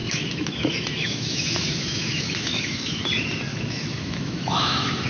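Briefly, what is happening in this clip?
Seasoned beef steaks sizzling on an oiled granite slab heated by a wood fire, a steady hiss.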